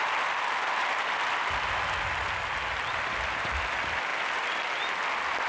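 Crowd applauding steadily, with a low rumble coming and going underneath.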